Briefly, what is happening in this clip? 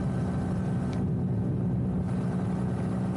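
KTM 250 Duke's single-cylinder engine running steadily at highway cruising speed, heard on board the bike, with an even pitch throughout.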